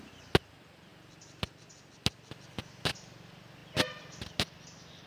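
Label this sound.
stream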